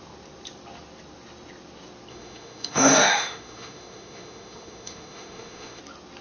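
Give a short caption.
A man chewing a Trinidad Scorpion Butch T chili pepper.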